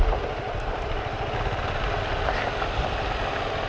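Motorcycle engine running at low speed on a rough dirt track, mixed with steady road and wind rumble on the bike-mounted microphone.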